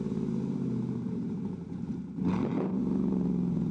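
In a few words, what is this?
truck exhaust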